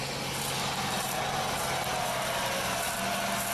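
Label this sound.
tractor engine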